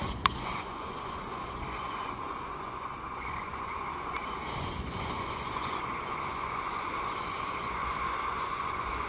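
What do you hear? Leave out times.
Air rushing past the camera microphone in paraglider flight: a steady wind hiss that swells and eases.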